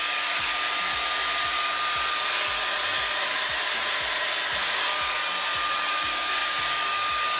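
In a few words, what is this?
hair dryer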